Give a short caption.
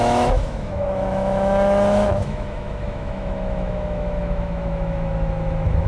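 Single-turbo Mk4 Toyota Supra's straight-six pulling hard through a Blitz Nur-Spec exhaust, rising in pitch.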